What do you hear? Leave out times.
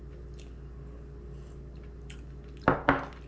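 Scattered light clicks and clinks of hard objects being handled.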